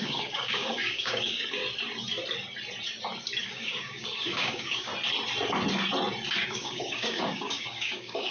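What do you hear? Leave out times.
Wet washing sounds of a golden retriever being bathed: hands scrubbing and lathering shampoo through its soaked coat, with a steady hiss of water.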